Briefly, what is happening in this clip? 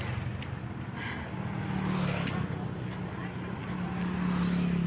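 Road traffic: a steady low engine rumble.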